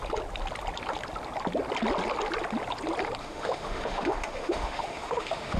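Lake water lapping and gurgling against the rocks of the shoreline: a run of small, irregular plinks and gurgles.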